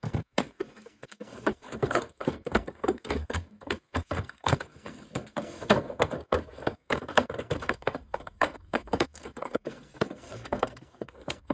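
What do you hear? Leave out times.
Dense, irregular clicking and tapping of small boxed toiletries and plastic packaging handled and set into white plastic storage drawers, with the drawers pulled open and slid.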